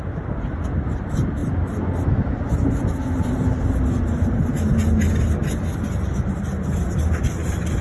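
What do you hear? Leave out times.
Aerosol spray paint can hissing in short bursts as paint is sprayed onto a wall, over a steady low rumble of city traffic.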